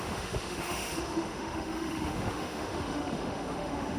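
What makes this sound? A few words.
train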